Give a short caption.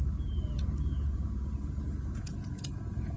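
Low, steady rumble of wind buffeting the phone's microphone.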